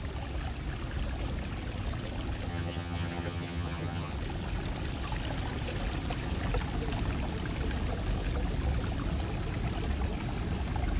Sound effects > Natural elements and explosions
Nescopeck State Park
Stream, Water, Field-Recording